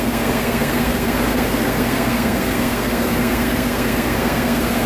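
Steady mechanical hum and hiss of room noise, with one low, unchanging tone and no other events.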